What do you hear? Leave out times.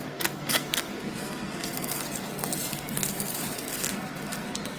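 Crisp crust of a slice of toasted bread crackling as hands squeeze and tear it open.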